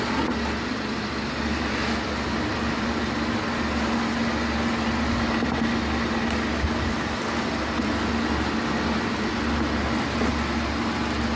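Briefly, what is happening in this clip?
Laptop packaging being handled: a few sharp clicks and knocks from the moulded pulp tray and plastic wrap, over a steady low drone.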